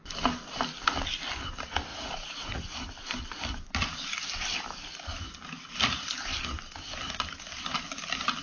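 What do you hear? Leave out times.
Wire whisk beating thick cream cheese batter by hand in a stainless steel bowl.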